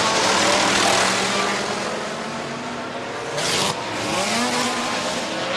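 Ferrari GT race car's engine heard from on board: the engine note falls away and quietens, a short sharp burst of noise comes about four seconds in, then the pitch climbs again as the car accelerates.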